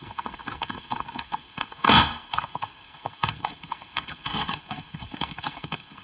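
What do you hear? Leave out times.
Small scattered clicks and ticks of a precision screwdriver driving screws into the plastic back case of an Apple Newton MessagePad.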